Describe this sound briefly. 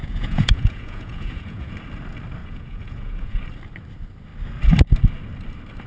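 Mountain bike ridden fast down a dirt trail: a steady rumble of tyres on the ground and wind on the microphone, broken several times by sharp clunks and rattles of the bike over bumps.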